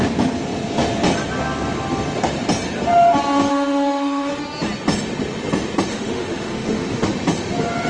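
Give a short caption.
Electric-hauled passenger train pulling out and rolling past, wheels clacking over the rail joints.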